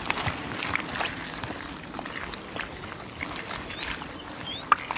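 Wild boar splashing and rooting with their snouts in shallow muddy water: scattered small splashes and sloshes, a couple of short high chirps about four seconds in, and a sharp click about five seconds in.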